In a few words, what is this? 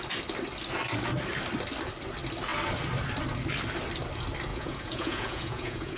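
rooster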